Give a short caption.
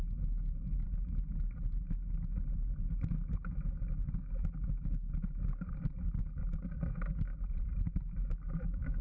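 Steady rumble and rattle of riding fast along a dirt forest trail, picked up by a bike-mounted camera, with small clicks and knocks from the bumps throughout.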